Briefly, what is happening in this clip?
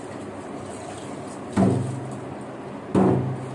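Dishes being washed by hand in a sink: ceramic plates knocking and clattering against each other and the sink several times.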